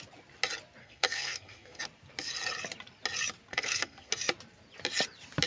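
A quick, irregular series of short rasping scrapes as chopped ginger is scraped into a bowl of raw fish.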